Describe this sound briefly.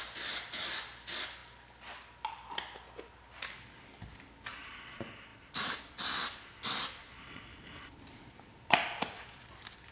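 Aerosol can of Plasti Dip rubber coating spraying in short hissing bursts.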